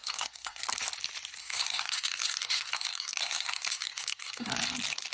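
Clear plastic packaging of a sheet of clear stamps crinkling and crackling as it is handled and flexed, a dense run of small crackles. A brief spoken "uh" near the end.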